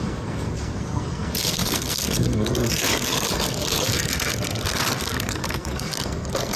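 Plastic bread bags crinkling in a series of short rustles as packages are handled.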